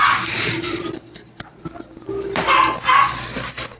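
Japanese Chin puppy giving small barks in two short bouts, one just after the start and another about two and a half seconds in.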